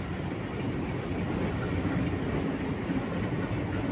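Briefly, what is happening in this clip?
A pair of diesel locomotives hauling a passenger express past: steady engine noise growing louder.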